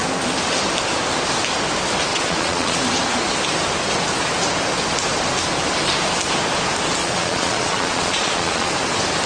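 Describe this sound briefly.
Steady, gentle rain falling, with the fine patter of many individual drops striking the surface.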